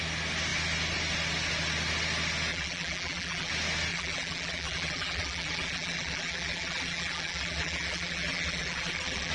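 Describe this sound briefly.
Hai Tai Iron Works band sawmill running steadily while its blade rips lengthwise through a trembesi (rain tree, Samanea saman) log: a continuous sawing hiss over a steady machine hum.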